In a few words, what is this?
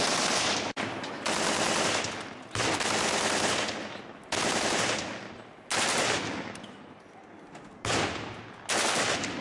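machine gun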